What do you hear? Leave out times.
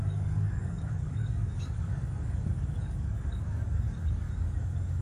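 Steady low rumble of wind on the microphone.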